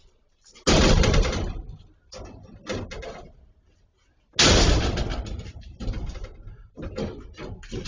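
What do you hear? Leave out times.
Heavy blows from a long wooden-handled striking tool hitting something hard.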